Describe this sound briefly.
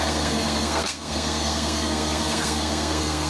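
Mini excavator's diesel engine running under work, a loud steady drone whose pitch shifts as the arm is worked.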